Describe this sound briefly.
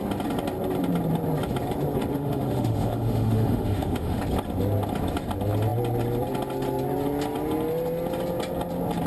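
Ford Fiesta ST rally car's four-cylinder engine heard from inside the cabin, revving hard and dropping again and again through the gears at stage pace. Over it run gravel and road noise, with scattered knocks from stones.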